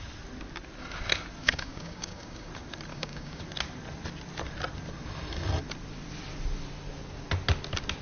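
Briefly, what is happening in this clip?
Irregular clicks and taps of hands handling a laptop and its webcam.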